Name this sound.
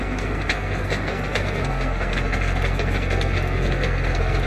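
tractor engine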